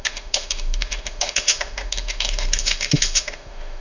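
Typing on a computer keyboard: a quick, uneven run of key clicks that stops near the end.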